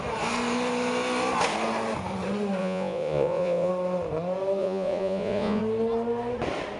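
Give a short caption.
Rally car engine revving hard through repeated gear changes, its pitch climbing and dropping again and again, with scattered short cracks.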